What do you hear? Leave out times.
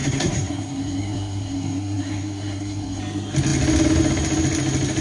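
Sewing machine stitching a seam in two runs.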